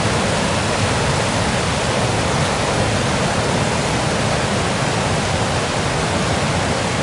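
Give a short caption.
Mountain stream cascading down a rocky waterfall, its white water rushing in a steady, even hiss.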